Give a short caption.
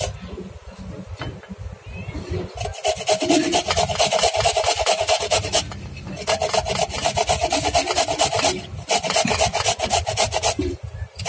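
Fresh turmeric root being rasped by hand in quick, repeated scraping strokes, stopping briefly several times.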